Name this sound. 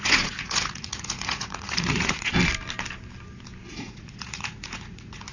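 paper pages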